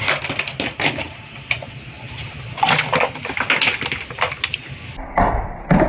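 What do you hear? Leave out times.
Live snakehead fish squirming and flopping in a plastic tub: wet slaps, small splashes and knocks against the tub's sides. The knocking grows denser and louder.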